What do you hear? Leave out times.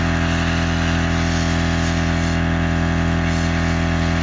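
Airbrush compressor running with a steady motor hum while air and paint hiss out of the airbrush, spraying white through a gill stencil.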